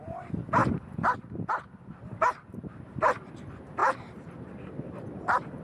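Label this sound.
dog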